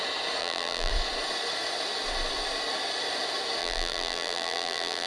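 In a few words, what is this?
torch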